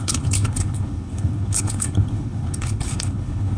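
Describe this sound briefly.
Parchment baking paper crinkling and crackling as a hand works apple pieces into batter in a lined cake pan.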